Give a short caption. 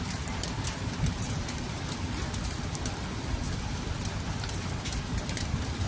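Rain falling, with drops tapping sharply and irregularly at close range over a steady low rumble.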